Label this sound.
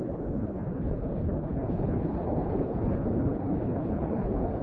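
wind noise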